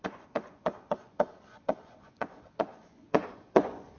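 Chalk writing on a blackboard: a quick run of sharp chalk taps and strokes, about three a second, with the two loudest strikes near the end.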